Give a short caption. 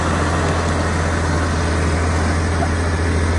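Heavy diesel earthmoving machinery running steadily, a bulldozer or dump truck.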